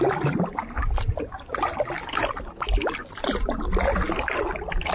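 Canoe being paddled: the paddle dips into calm water with small irregular splashes, and water trickles and drips off the blade.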